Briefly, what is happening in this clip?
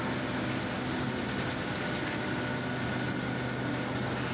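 Chain-driven live roller conveyor with pop-up chain transfers running steadily with a low mechanical hum, carrying a pallet load of steel plate.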